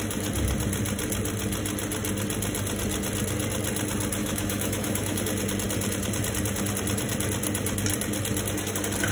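Juki industrial sewing machine stitching a seam through cotton fabric, a fast, even clatter of the needle over a steady motor hum. A couple of sharper clicks come about nine seconds in as the fabric is handled at the machine.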